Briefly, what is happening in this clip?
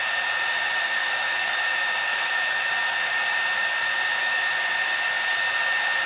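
Small 300-watt hot-air heat gun running steadily, a rushing airflow with a steady high whine, as it shrinks heat-shrink tubing over a soldered LED strip end.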